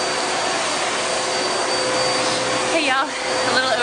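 Loud, steady blowing noise from air-handling machinery with a faint steady hum in it. A woman starts talking near the end.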